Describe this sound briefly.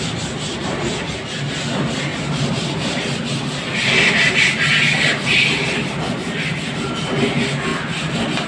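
Machinery running with a steady, gritty grinding and rubbing noise.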